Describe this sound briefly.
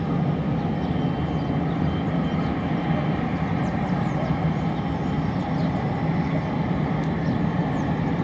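Distant airplane engines running steadily while the aircraft taxis, a constant low rumble with hiss.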